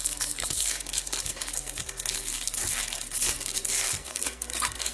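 Foil wrapper of a hockey card pack crinkling and crackling as it is handled and torn open by hand, in irregular bursts.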